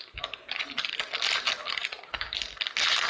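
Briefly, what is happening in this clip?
Trading cards being handled.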